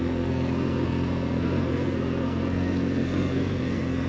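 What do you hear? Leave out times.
BMW GS 1200 boxer-twin engine running at a steady, unchanging pitch while the bike is ridden in limp mode, held at low speed even with the throttle open.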